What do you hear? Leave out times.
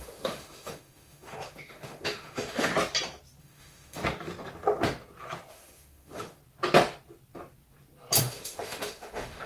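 Plastic body shell of an RC crawler being handled and set down onto its chassis: a string of light plastic clicks, knocks and rustles.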